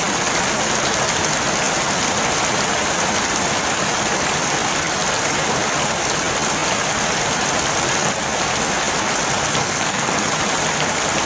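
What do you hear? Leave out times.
Steady rain falling on a pond's surface: an even hiss of many drops, with no letup.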